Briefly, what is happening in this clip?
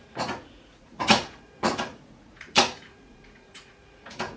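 Industrial sewing machine stitching in three runs.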